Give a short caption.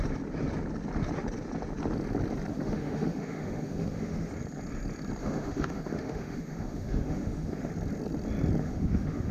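Enduro mountain bike running fast down a dirt trail: a steady rush of wind on the microphone, with knobby tyres rolling over dirt and the bike rattling over bumps.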